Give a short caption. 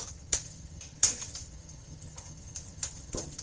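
African grey parrot in its wire cage making scattered sharp clicks and taps.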